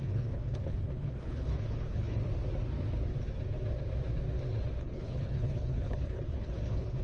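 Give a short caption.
Wind buffeting the microphone while riding a bicycle: a loud, steady low rumble.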